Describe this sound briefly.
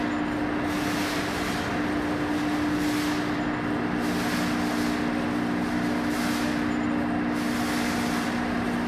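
Running machinery in a tanker ship's pump room.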